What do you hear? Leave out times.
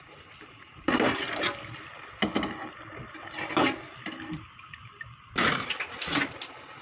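Eggplant slices frying in hot oil: a steady sizzle full of crackling pops.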